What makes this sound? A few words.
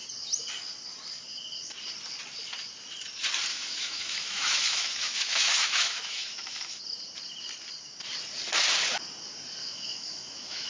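rooster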